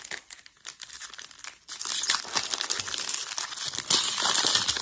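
Foil wrapper of a 1991 Pro Set Platinum football card pack crinkling as the pack is pulled from the box and torn open. The crackling gets louder and denser about two seconds in.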